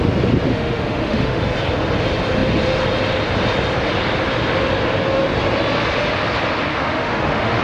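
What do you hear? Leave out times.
Jet airliner taking off.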